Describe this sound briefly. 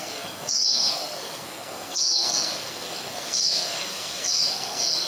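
White-eyes calling.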